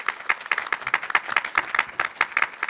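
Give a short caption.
Audience applauding.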